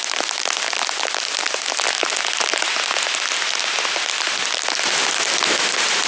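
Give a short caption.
Steady rain in a forest.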